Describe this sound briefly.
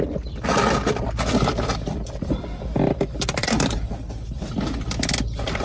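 Iced drinks sipped through straws from plastic cups.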